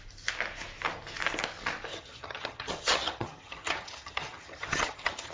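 Loose packing material in a shipping box crinkling and rustling as hands dig through it, a quick irregular run of crackles.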